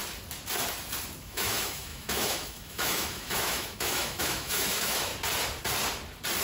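Clear plastic bag crinkling and swishing as it is handled and rubbed, in a quick series of short, quiet swishes, about two a second.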